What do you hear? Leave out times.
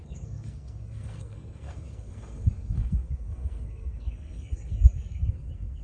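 Low wind rumble on the microphone with birds chirping.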